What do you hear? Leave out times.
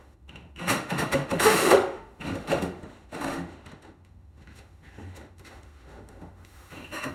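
Power drill turning a three-inch hole saw into a plywood floor: a few short trigger bursts.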